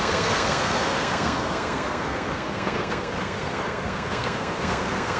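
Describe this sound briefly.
Small waves breaking and washing up a sand-and-gravel beach.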